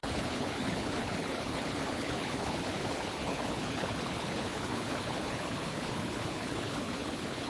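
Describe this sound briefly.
Mountain stream water rushing steadily over rocks and small cascades into a pool.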